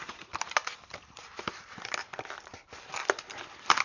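Heavily taped SSD packaging crinkling and tearing as it is pulled at by hand: an irregular run of crackles and small snaps, loudest near the end.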